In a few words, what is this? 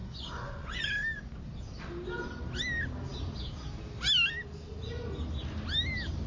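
kitten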